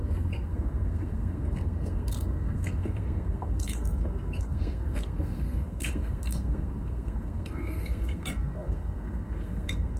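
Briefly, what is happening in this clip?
Close-miked chewing of a man eating rice and soup with his hands, with scattered short mouth clicks and smacks throughout. A low steady hum runs underneath.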